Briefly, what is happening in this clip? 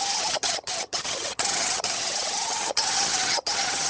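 Pneumatic die grinder spinning a small abrasive disc against the rusty steel flange of an exhaust pipe, a steady hissing whine with several brief breaks. The flange is being ground to bare metal so it can seal without a gasket.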